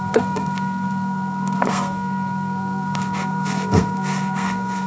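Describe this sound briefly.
A faint steady hum of a few pure tones under a handful of light clicks and taps from small plastic battery holders and double-sided tape being handled.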